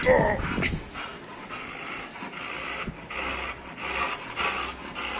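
Doberman panting hard from exercise, about two breaths a second, after a brief pitched vocal sound near the start.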